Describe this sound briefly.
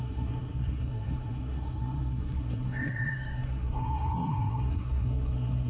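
Steady low drone inside the cabin of a 2023 Audi RS7 on the move, from its 4.0-litre twin-turbo V8 and the road, with scattered light clicks and rattles.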